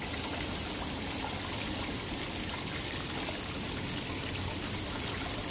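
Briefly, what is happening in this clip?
Steady trickle of running water at a garden fish pond.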